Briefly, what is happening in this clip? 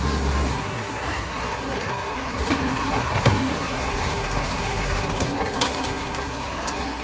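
Iveco Acco side-loader garbage truck's diesel engine running as the truck moves along the street.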